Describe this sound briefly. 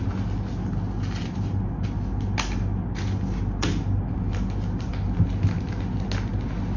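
Cardboard product box being unboxed by hand. Fingernails pick at the seal, the lid is lifted and a wrapped inner pack is pulled out, giving scattered clicks, taps and scrapes of cardboard and wrapping over a steady low hum.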